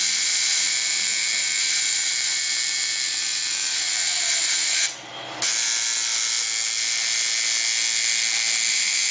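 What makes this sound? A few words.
tattoo machine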